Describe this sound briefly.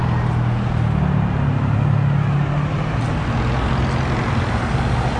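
Road traffic: cars and trucks driving by, a continuous rush of engine hum and tyre noise.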